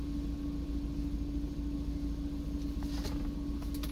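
UAZ engine idling steadily, heard from inside the cabin, with a low rumble and a constant hum. A few small clicks come near the end.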